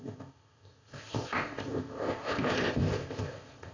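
A knife scraping and cutting at a cardboard parcel box: irregular scrapes, with two sharper knocks about one and a half and three seconds in.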